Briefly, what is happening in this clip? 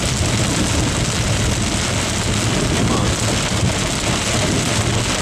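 Steady rain and wind noise with a low drone of a vehicle's engine and road noise underneath, running without a break.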